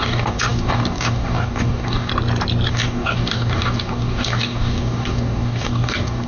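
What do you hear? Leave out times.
Eating Indomie Mi Goreng instant fried noodles: wet chewing.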